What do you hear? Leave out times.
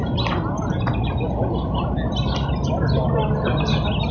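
Small birds chirping over and over in short calls, over a steady low rumble of outdoor background noise.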